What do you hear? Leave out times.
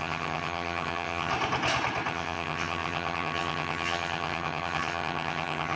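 Portable concrete mixer's small single-cylinder engine running steadily at a constant speed, with a rapid even pulse.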